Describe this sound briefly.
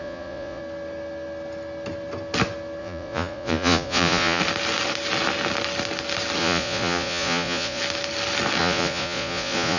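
Stick (MMA) welding with an 8018 electrode on an inverter welder: a string of short sputters and clicks as the rod is struck on the plate.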